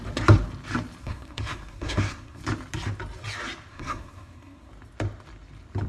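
Spatula stirring and scraping thick, cooked-down tomato chutney around a frying pan: faint, irregular scrapes about once or twice a second.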